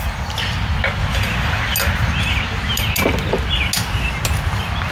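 A handful of light, irregularly spaced metallic clicks and taps as a small belt-keeper bracket is worked onto the idler-pulley bolt of a Craftsman tiller by hand.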